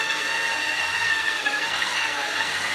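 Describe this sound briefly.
The 1000 W under-counter motor of a Multi-Chef built-in mixer runs at speed two, turning its stainless bowl and dough hook to knead bread dough. Its whine holds steady in level but wavers up and down in pitch.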